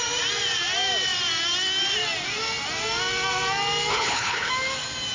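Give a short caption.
Two-stroke nitro glow engine of a 1/8-scale RC car, an XTM XT2 buggy converted to on-road, running hard. Its high-pitched whine rises and falls continually as the throttle opens and closes, dropping low several times and climbing straight back up.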